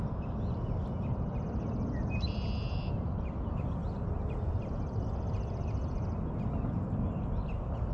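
Steady low outdoor rumble with a small bird calling in the background: a fast high trill, twice, the first ending in a short buzzy note.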